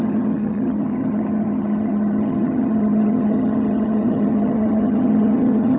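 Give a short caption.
Motorcycle engine running under way, its pitch climbing slowly.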